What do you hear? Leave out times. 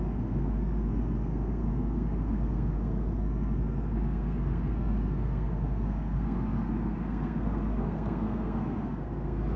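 Steady low rumble and rush of an Airbus A330's engines and airflow heard from inside the passenger cabin, with no change in pitch or level.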